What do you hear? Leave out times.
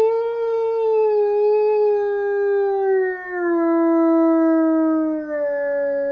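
Gray wolves giving low-throated howls: two long howls, one after the other.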